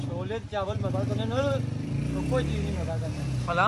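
A man talking over the low, steady drone of a road vehicle's engine, which shifts in pitch in the second half.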